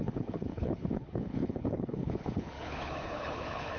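Gusty wind buffeting the microphone, with irregular low rumbles and bumps. About two and a half seconds in it gives way to steady road noise inside a moving car's cabin.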